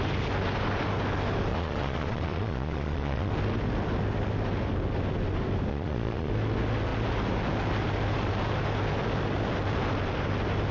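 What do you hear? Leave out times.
Mini bike engine running steadily under way.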